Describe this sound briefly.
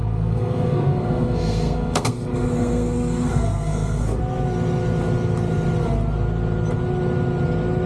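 Volvo EWR150E wheeled excavator's diesel engine running steadily under load, with a whining tone that dips and rises slightly as the machine works, and a few sharp knocks.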